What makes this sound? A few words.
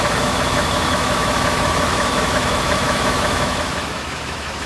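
fire engine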